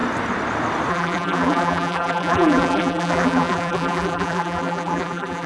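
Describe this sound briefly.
A vehicle passing by outdoors at night.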